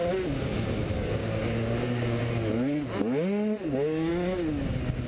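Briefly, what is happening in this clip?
KTM 125 SX's single-cylinder two-stroke engine revving hard as the bike is ridden, its pitch climbing and falling over and over with the throttle and gear changes.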